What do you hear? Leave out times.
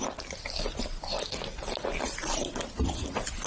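Close-miked chewing and biting of chocolate layer cake topped with chocolate curls, with irregular crunches and small wet mouth clicks.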